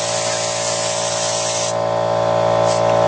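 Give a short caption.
Compressed air hissing steadily from an air-compressor nozzle pushed under a new foam bicycle grip, with a steady whistle-like tone in the hiss. The air lifts the stiff grip so it can be pushed onto the handlebar. The hiss changes tone abruptly several times as the nozzle shifts.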